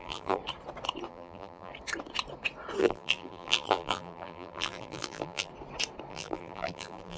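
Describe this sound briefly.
Close-miked mouth sounds of a person eating chicken curry with rice.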